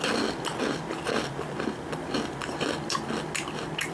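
A person chewing a crunchy coated peanut snack ball (Orion Ojingeo Ttangkong, wasabi-mustard flavour) close to the microphone, with irregular crisp crunches throughout.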